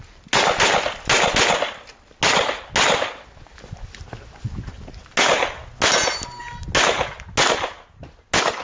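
Handgun shots fired in quick pairs, about a dozen in all, with a pause of nearly two seconds near the middle before the pairs resume.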